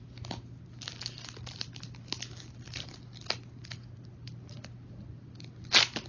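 Foil booster-pack wrapper being torn open and crinkled, in short irregular crackles, with a louder rustle about five and a half seconds in.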